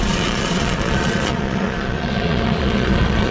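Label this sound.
power tool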